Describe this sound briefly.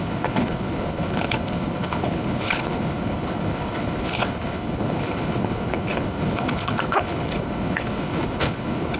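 Fixed-blade knife carving and paring a freshly cut green stick: a series of short, sharp, irregular clicks as the blade bites into and shaves the wood, some coming in quick clusters of three or four.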